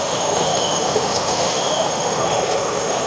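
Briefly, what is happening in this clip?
Steady outdoor ambience of insects, a high thin buzzing drone with no break.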